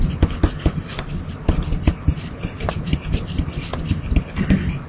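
A stylus tapping and scratching on a writing tablet, irregular sharp clicks several times a second, over a steady low background noise.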